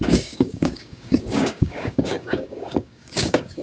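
Tesmanian cargo-area floor mat being worked into a car's trunk by hand: irregular scuffs, flaps and knocks as the stiff mat slides and is pressed down onto the trunk floor.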